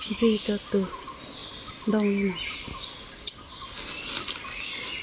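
Forest insects droning steadily at a high pitch, with birds chirping over them. A few short, low, falling calls come about half a second in and again about two seconds in, and a sharp click sounds about three and a half seconds in.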